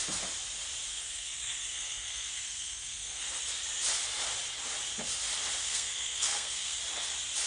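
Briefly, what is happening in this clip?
Hand-held pressure sprayer hissing steadily as insecticide is sprayed onto archive shelving against booklice, with scattered clicks.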